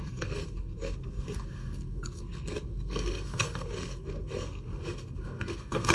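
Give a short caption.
Crisp potato chips being chewed, with a steady run of short crunches.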